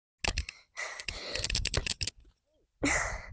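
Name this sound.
rustling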